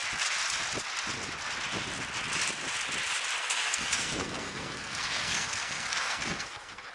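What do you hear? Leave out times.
Wind blowing over the microphone outdoors.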